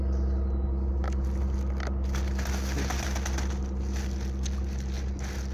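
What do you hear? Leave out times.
Rustling, crackling and clicking of hands unhooking and handling a freshly caught horse mackerel beside a plastic bag of fish.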